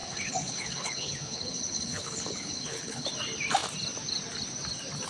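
Morning countryside ambience: insects keep up a steady, high-pitched drone throughout, while birds add scattered short chirps and calls.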